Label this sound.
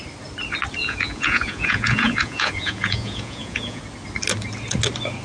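cat eating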